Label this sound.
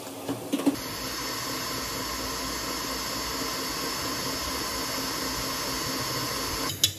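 stand mixer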